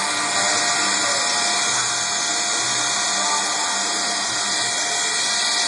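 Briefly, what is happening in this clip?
Milling machine spindle running as an end mill cuts slots into a Delrin (acetal copolymer) plate: a steady machine whine and hiss, with a higher tone that comes and goes as the cutter works.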